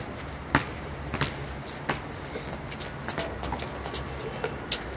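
Basketball dribbled on an asphalt court: four sharp bounces a little under a second apart, followed by fainter taps and scuffs as the player moves in and shoots at the rim.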